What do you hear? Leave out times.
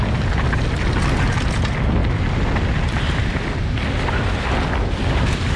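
Wind rumbling on a helmet camera's microphone as a mountain bike descends fast over a forest dirt singletrack, with the tyres rolling and the bike rattling.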